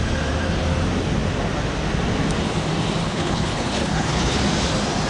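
Distant CFM56 jet engines of a Boeing 737-800 running as the airliner moves along the runway: a steady low rumble with a hiss over it.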